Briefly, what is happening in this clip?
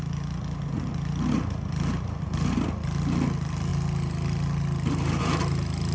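Walk-behind gas snow blower engine running steadily under load as the machine throws snow.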